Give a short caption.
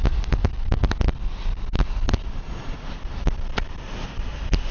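Boeing 777-200's jet engines during the landing roll-out: a loud, deep rumble full of sharp crackling, typical of reverse thrust.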